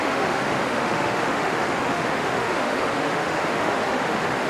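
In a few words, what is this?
rain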